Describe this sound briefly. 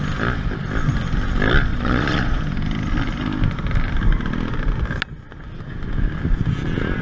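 Petrol dirt bike engines revving up and down close by in a race pack, with the clatter and knocks of the riding bike on rough dirt track.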